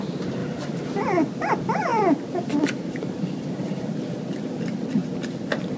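Tibetan Terrier puppies whimpering: three or four short, falling, squeaky whines about a second in, then a few faint clicks.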